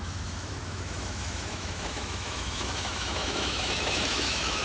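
Traxxas Blazer RC truck driving across grass toward the microphone, its electric motor and tyres running and growing louder toward the end. A steady low rumble runs underneath.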